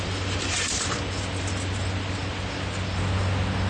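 Hands handling craft supplies: a brief rustle a little under a second in, as a glue dot is fetched, over a faint steady low hum.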